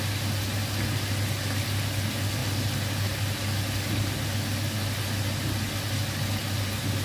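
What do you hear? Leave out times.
Marinated chicken pieces sizzling steadily in hot oil in a wok, over a steady low hum.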